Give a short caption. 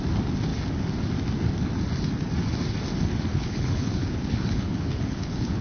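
Open fire burning a pile of nylon snow pants, coats and jackets, rushing and crackling steadily.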